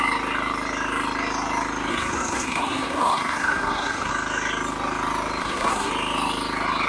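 Single-cylinder diesel engine of a walk-behind power weeder running steadily under load while its rotary tines till loose soil.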